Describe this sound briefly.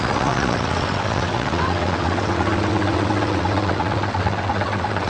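Diesel engine of a rear-engined double-decker bus running steadily as the bus pulls away across a grass field, with a low, even drone.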